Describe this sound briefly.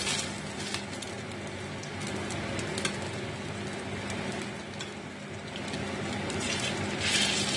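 Food sizzling steadily as it fries in a stainless steel pan. A spatula and a metal spoon scrape and clink against the pan several times as the pieces are moved and turned.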